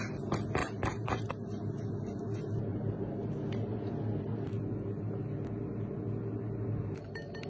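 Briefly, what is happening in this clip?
Utensils clinking against a ceramic bowl.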